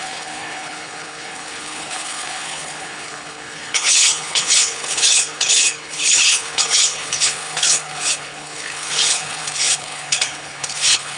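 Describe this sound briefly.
A whetstone swiped along a scythe blade.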